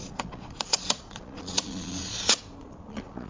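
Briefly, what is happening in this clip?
A fingernail picking at and peeling a factory sticker off a generator's plastic panel.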